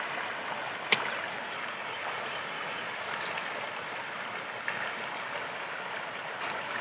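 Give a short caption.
Shallow stream running over rocks, a steady rush of water.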